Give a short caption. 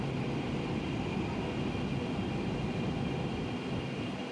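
Chinese CRH high-speed electric multiple unit moving slowly along the platform as it pulls out, with a steady rumble and a thin whine that rises slowly in pitch as the train gathers speed.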